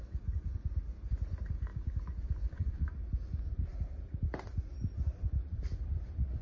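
Irregular low thumping and rumble of a handheld phone being moved about, with a single sharp clack about two-thirds of the way in.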